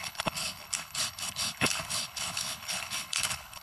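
A hand blade cutting into a dry stick in quick, repeated strokes, about three a second, with one sharper, louder stroke near the end: kindling being prepared.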